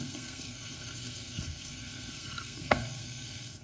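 Tap water running steadily into a stainless steel sink as washed broccoli drains in a plastic colander, with one sharp knock about three seconds in. The running water stops just before the end.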